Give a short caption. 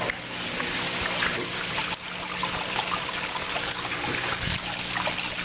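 Water spraying from a Loc-Line return nozzle onto the bare bottom of an empty aquarium, pushed by a Mag-Drive 9.5 return pump.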